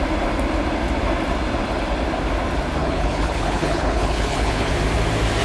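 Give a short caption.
Electric multiple-unit commuter train passing, a steady rumble of wheels on rail with a low hum.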